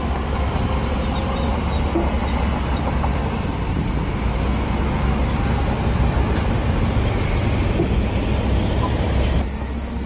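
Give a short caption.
Heavy diesel earthmoving machinery, a bulldozer and dump truck, running steadily with a low engine drone.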